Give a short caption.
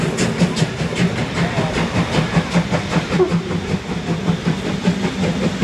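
A train running close by: a steady low drone under a rapid, even clicking that keeps up throughout.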